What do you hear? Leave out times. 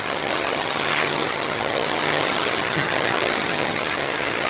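Steady rush of wind and sea.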